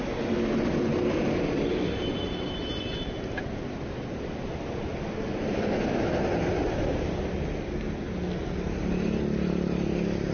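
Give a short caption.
Town road traffic going by, with cars, buses and motorbikes passing in waves.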